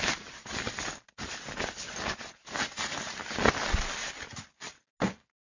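Fabric backpack rustling as a hand rummages inside it, in uneven scrapes and rustles with a couple of short pauses, ending with one short rustle.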